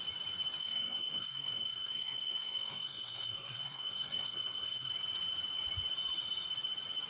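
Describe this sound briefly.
Crickets and other night insects chirring steadily, several high trills layered together without a break.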